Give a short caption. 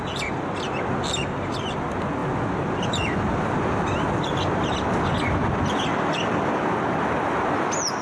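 Common myna calling in short, sharp whistles and chattering notes that come in scattered clusters, over a steady low background hum.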